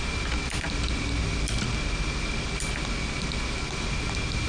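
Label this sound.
computer keyboard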